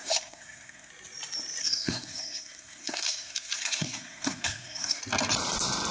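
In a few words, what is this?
gear handling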